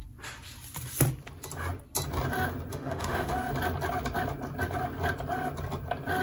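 Cricut cutting machine running from about two seconds in, its motors whirring in short repeated pulses as it works on vinyl laid on the cutting mat. Before it starts there are a few handling knocks and one sharp click.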